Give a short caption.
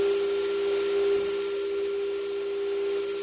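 Belt grinder running with a steady hum while a small steel part is pressed against the abrasive belt on the contact wheel, grinding with a steady hiss.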